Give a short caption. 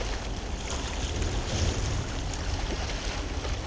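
Steady rushing noise of water and wind at the harbour's edge, with a deep rumble underneath.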